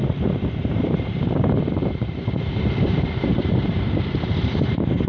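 Motorcycle being ridden at speed, its engine running steadily under heavy wind buffeting on the microphone.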